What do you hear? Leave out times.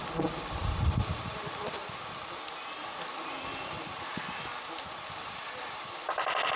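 Woodpecker drumming on a dead tree.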